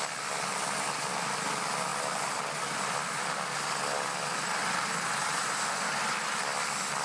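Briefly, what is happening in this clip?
Medevac helicopter running on the ground: a steady turbine whine over the constant rush of the engines and rotor.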